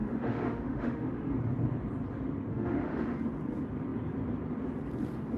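Cologne Stadtbahn light-rail car running, heard from inside the car: a steady, mostly low running noise.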